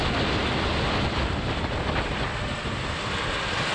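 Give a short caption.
Go-kart engine running at speed on track, with loud wind and road rush on the on-board camera's microphone and a faint engine pitch that comes and goes.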